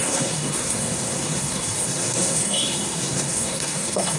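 Oil frying with a soft steady sizzle in a nonstick pan as thick ground urad dal paste is scraped into it with a wooden spatula, with a couple of light knocks of the spatula.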